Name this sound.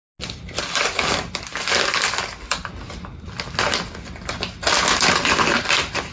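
packaging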